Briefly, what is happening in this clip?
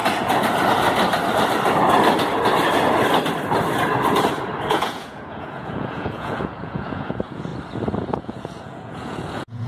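Diesel-hauled passenger train of Pakistan Railways, the Karachi Express, passing close by at speed. A loud rumble is packed with rapid clickety-clack of the coach wheels over the rail joints.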